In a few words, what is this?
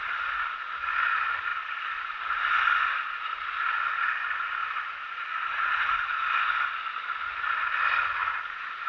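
skis on snow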